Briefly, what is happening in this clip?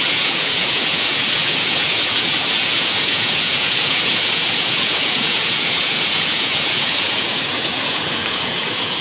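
Steady rush of water flowing through a small ditch.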